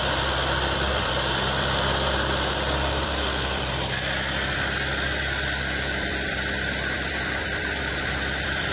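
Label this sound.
telehandler engine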